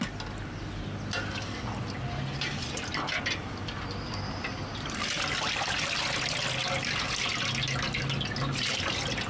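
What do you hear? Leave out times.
Water splashing and trickling in an aluminium pot as raw salmon pieces are washed by hand, coming in several spells.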